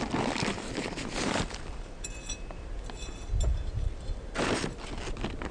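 A plastic bag of potting substrate crinkles and a hand trowel scoops and scrapes loose soil, in several short rustling bursts. A brief high ringing tone sounds about halfway through.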